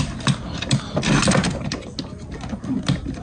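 Hard plastic toy parts clicking and knocking together as an action figure and its parts are fitted onto a plastic toy motorcycle by hand: a string of irregular sharp clicks.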